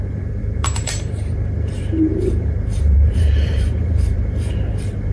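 Small metal clicks and handling noises as the parts of a PCP air-rifle regulator valve are turned and fitted together by hand, with a couple of sharper clicks about half a second in.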